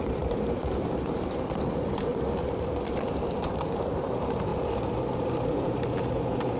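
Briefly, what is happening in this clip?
Model Class 08 shunter running along the track, heard from on board: a steady whirring rumble of its motor and wheels on the rails.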